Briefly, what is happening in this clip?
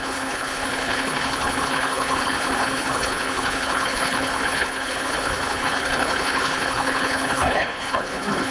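Powermatic 3520 wood lathe running steadily with a spinning walnut bowl.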